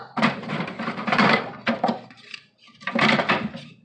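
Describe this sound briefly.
Wooden deep frames knocking and clattering against one another and against the wooden swarm-trap box as they are dropped back into it. The knocks come in three quick clusters with short pauses between them.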